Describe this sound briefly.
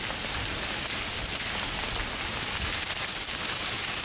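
Freezing rain falling on leaf litter and bare branches: a steady hiss scattered with small ticks and clicks.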